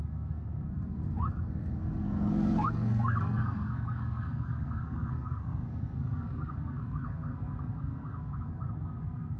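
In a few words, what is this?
police siren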